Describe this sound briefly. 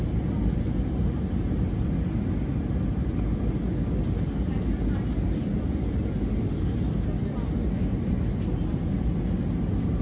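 Steady jet airliner cabin noise on approach: a constant low rumble of the engines and airflow, heard inside the cabin.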